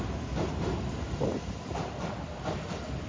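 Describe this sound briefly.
Hokuso 7800-series electric train pulling away from the platform. Its motors whine, rising slowly in pitch as it gathers speed, over a steady rumble.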